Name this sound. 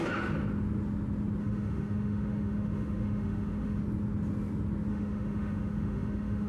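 room hum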